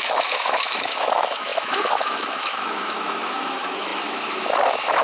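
A car towing a loaded boat trailer across gravel, with the tyres crunching over the stones in a run of small crackles that grows louder near the end.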